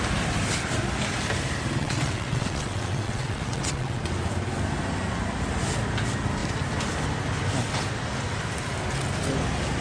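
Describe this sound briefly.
Steady street traffic noise with a low rumble, with a few light clicks of utensils and containers being handled.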